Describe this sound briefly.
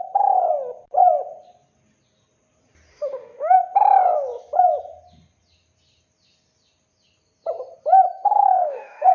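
Spotted dove (tekukur) cooing.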